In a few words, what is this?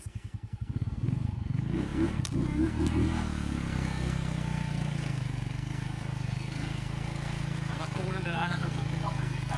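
motorcycle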